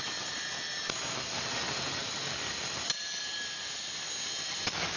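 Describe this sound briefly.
Angle grinder running steadily as it grinds down the edge of a round disc, a hissing noise with a high whine, broken by a few sharp clicks.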